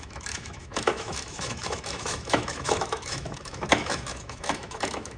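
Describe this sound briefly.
Irregular clicking and knocking of hand tools and plastic parts as bolts and fittings are worked loose on a Corvette C8's tail light housing.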